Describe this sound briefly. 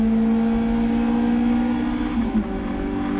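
Toyota MR2 race car's engine heard from inside the cabin under hard acceleration, its pitch climbing steadily.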